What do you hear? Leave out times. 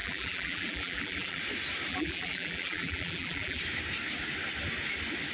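Loaded, tarpaulin-covered open freight wagons rolling past: a steady rumble and rattle of steel wheels on the rails, with a hiss over it.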